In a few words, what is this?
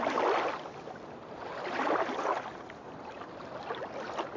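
water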